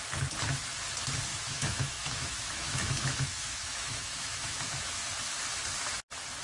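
Sweet potato stems sizzling in oil in a nonstick frying pan while wooden spatulas stir and toss them. The spatulas tap and scrape the pan mostly in the first half, over a steady hiss of frying.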